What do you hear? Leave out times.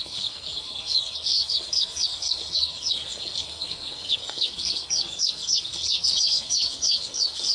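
A brood of chicks peeping without pause, many short, high, downward-falling cheeps overlapping.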